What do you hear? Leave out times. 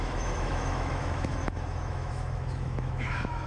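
Kenworth semi truck's diesel engine running steadily, its hydraulic PTO engaged.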